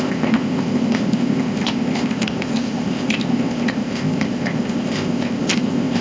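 A person chewing a mouthful of raw cornstarch: irregular small crunching clicks, with one sharper click about five and a half seconds in, over a steady low hum.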